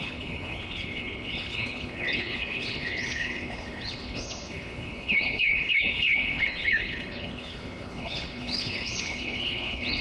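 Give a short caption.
Small birds singing in several bouts of rapid chirps and trills, over a faint steady hum.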